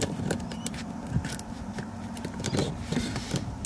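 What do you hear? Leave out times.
Irregular light clicks and taps as a plastic module is pressed and worked down onto a Velcro pad on a car dashboard, over a low steady rumble.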